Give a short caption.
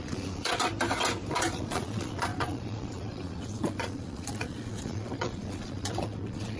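Scattered light clicks and knocks from handling a rabbit carcass on its hangers while butchering.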